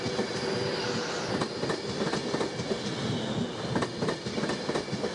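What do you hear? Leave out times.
Class 390 Pendolino electric multiple unit running past close by: a steady rumble of wheels on rails, with clicks and clatter over rail joints and a steady tone held throughout.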